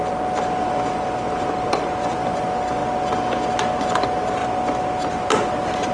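A few small, sharp metal clicks of a flat-blade screwdriver working at a hose clamp on a coolant hose, spaced irregularly, the loudest about five seconds in, over a faint steady hum.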